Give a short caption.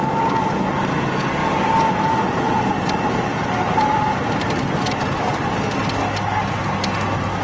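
Cessna 180's six-cylinder Continental O-470 engine and propeller running at low power after touchdown, a steady drone heard inside the cabin.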